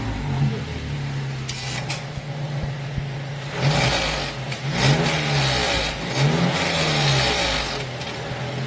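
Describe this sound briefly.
Mercedes-Benz SLC200's turbocharged four-cylinder engine free-revved through a HE'ART sport resonator exhaust in Sport Plus mode.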